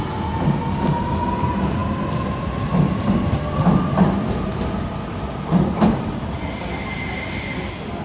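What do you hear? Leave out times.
A double-deck electric suburban train pulls away.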